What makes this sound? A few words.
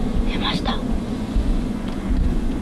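whisper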